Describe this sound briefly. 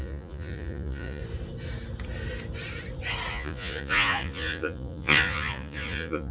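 A man breathing hard during push-ups.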